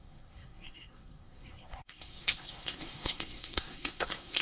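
Hot oil with turmeric sizzling in an aluminium pot over a wood fire, from about two seconds in, with many sharp pops and crackles. Before that, a quiet stretch with a few faint chirps.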